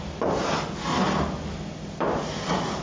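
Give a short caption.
Chalk drawing straight lines on a chalkboard: four strokes, each starting with a sharp tap as the chalk meets the board and trailing off in a scratchy rub along the line.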